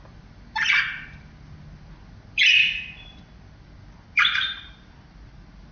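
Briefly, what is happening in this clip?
Budgerigars calling.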